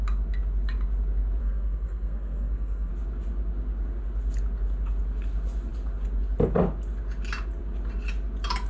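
A metal spoon clinking lightly against a glass canning jar of pepper jelly: a few scattered ticks near the start and more near the end, with one louder short sound about two-thirds of the way through, over a steady low hum.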